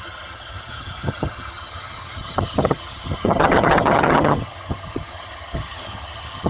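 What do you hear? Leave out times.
Peckett 0-4-0 steam tank engine running slowly with a carriage: scattered short clicks and knocks over a steady background.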